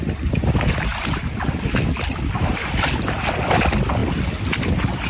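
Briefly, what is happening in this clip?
Wind buffeting the microphone in an irregular low rumble, over the hiss and wash of shallow seawater.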